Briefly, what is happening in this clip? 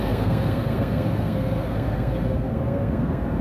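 Narrow-gauge steam locomotive hauling its train slowly past: a steady rumble with a faint steady whine.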